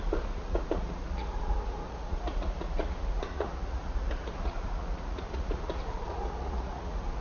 a nature reserve Morasko - woodpecker